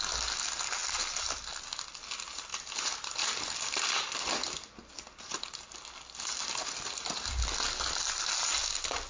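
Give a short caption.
Panini Prizm trading card pack wrappers crinkling and tearing open as the packs are ripped by hand, with cards handled in between. A few dull thumps.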